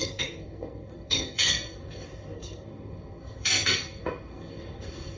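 Metal spoon clinking and scraping against a bowl during a meal: a handful of short, sharp clinks, the two loudest about one and a half and three and a half seconds in.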